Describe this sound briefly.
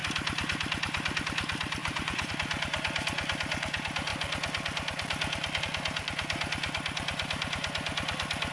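Mini tractor's single-cylinder diesel engine running steadily with a rapid, even chugging beat.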